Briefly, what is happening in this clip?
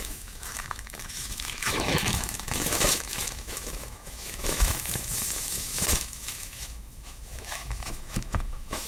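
Packaging being torn open and crinkled by hand.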